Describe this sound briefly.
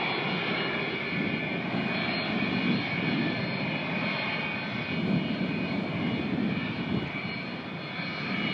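McDonnell Douglas MD-83 freighter's rear-mounted Pratt & Whitney JT8D turbofans running at taxi power.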